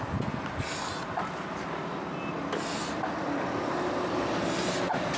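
Short puffs of breath about every two seconds as a butcher blows into a slaughtered sheep's leg to inflate the hide for skinning, over steady street noise with traffic. A few light clicks.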